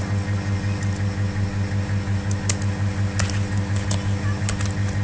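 A few computer keyboard keystrokes clicking during typing, over a loud steady low hum that pulses rapidly.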